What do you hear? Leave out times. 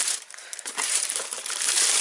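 Clear plastic packaging bag crinkling and rustling as it is handled, a dense run of small crackles that goes on almost without a break.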